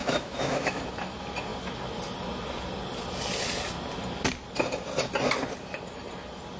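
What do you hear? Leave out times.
Pot of rice syrup and water at a rolling boil on high heat, bubbling with a steady hiss, while coarse salt is tipped in from a paper cup.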